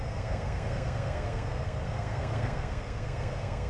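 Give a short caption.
2005 Subaru WRX wagon's turbocharged flat-four engine running at a fairly steady road pace, with tyre and wind noise. The engine note shifts gently in pitch as speed changes.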